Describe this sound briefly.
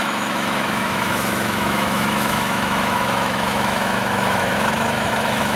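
Engine of a small off-road vehicle running steadily under load as it drives across the bog.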